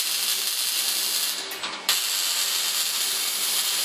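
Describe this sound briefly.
Robot's wire-feed (MIG) welding arc crackling and hissing steadily.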